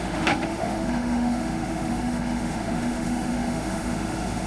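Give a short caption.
Tata Hitachi hydraulic excavator's diesel engine running steadily under load while it digs and lifts wet mud, with a held hum. A few sharp knocks come through.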